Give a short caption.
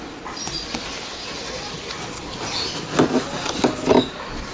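Handling noise from a plastic mesh seat backrest cushion being fitted against a car seat: scattered clicks and knocks over a low hiss.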